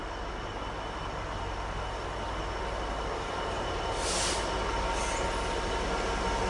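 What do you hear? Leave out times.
Freightliner Class 66 diesel locomotive, with its two-stroke V12 engine, approaching at the head of a train of tank wagons, growing steadily louder as it nears.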